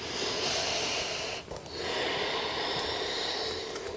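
A woman's deep breathing: two long, audible breaths, the first about a second and a half, the second about two seconds, with a short pause between them.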